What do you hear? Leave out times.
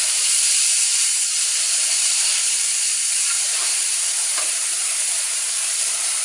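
Plasma cutter torch hissing steadily as its arc cuts through rusted body sheet steel.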